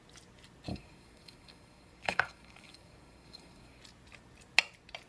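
Spoon scooping a soft cheese filling and dropping dollops onto a lasagna, with wet squishes and a few separate clicks of the spoon against the dishes; the sharpest click comes about four and a half seconds in.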